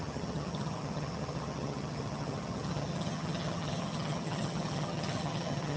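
Long-tail boat engine running with a fast low throb, growing louder as the boat approaches.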